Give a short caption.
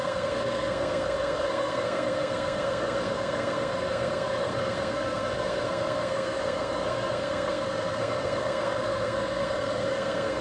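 A steady, unchanging mechanical hum with one strong mid-pitched drone, level throughout.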